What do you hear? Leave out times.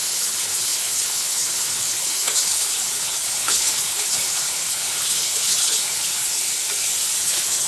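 Chopped beetroot, carrots, onion and tomato frying and sizzling in an aluminium pot while being stirred with a wooden spoon, a steady hiss with faint clicks of the spoon.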